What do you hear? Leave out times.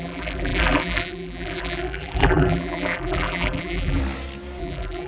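Radio-controlled helicopter flying.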